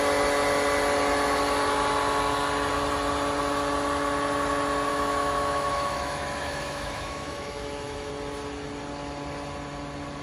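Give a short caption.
Ruhle MGR 400 vacuum mixer running: a steady electric hum with several held tones.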